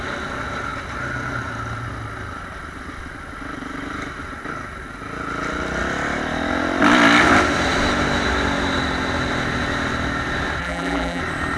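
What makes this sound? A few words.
vehicle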